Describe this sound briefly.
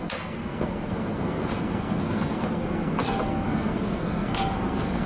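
Metal clicks and knocks from an M3M 12.7 mm heavy machine gun and its helicopter door mount being swung through traverse and elevation, to check that the weapon sits firmly in the cradle. A steady low hum runs underneath.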